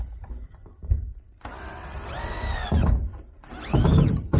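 Cordless drill-driver driving a screw into wood: the motor whirs up and back down in three runs, a longer one of about a second, then two short ones near the end. A single knock comes about a second in.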